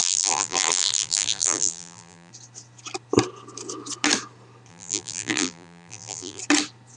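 Foil wrapper of a Panini Titanium hockey card pack being torn open and crinkled for the first couple of seconds, then a few soft clicks and slides as the trading cards are fanned through by hand.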